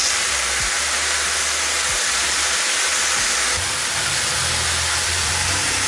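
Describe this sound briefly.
Diced chicken breast searing in a very hot grill pan: a steady sizzle as the pieces are turned over.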